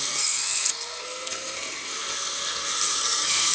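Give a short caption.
Grinder motor running with a steady hum while a knife blade is ground on the wheel, making a continuous high hiss.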